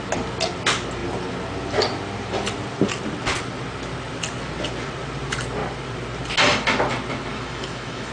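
Scattered small clicks and smacks of eating and sipping from a mug close to the microphone, with one louder knock about six seconds in.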